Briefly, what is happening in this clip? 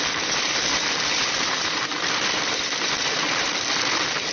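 Bicycle tyres rolling over a loose gravel track.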